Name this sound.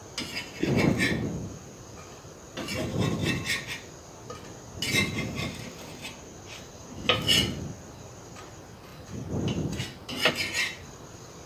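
spatula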